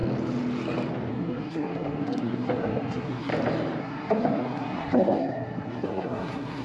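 A steady engine hum, with two short knocks about four and five seconds in.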